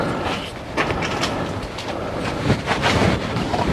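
Outdoor background noise, an even hiss-like haze, with a few short clicks or knocks scattered through it.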